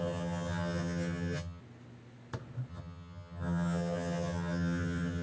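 Knife blade drawn across a 300-grit diamond sharpening plate wetted with soapy water: two long strokes of about two seconds each, with two light clicks between them.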